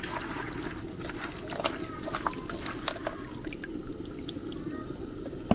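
Palm nut juice draining and trickling through a metal colander into a plastic bowl, with scattered small clicks and drips, and one sharper knock near the end.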